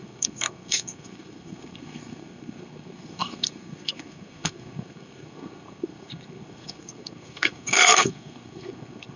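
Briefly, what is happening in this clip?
Gloved hands handling a ceramic bowl being held together with a rubber band.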